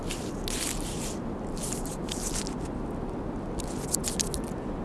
Danby Road Ithaca, NY, USA - Scraping bark off a tree
I went for a walk in the Ithaca College Natural Lands and recorded myself scraping bark off of a tree. Recorded on a mix pre-6 with a shotgun microphone. Very windy day with almost a foot of snow on the ground for some parts of the walk.